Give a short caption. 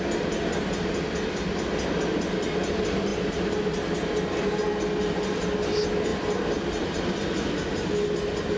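Empty covered hopper cars of a long freight train rolling past: a steady, loud rumble of steel wheels on the rails.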